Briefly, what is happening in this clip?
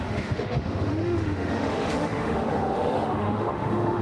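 Motorbike engine running under way, its pitch rising and falling several times as the rider speeds up and eases off, with wind rushing over the microphone.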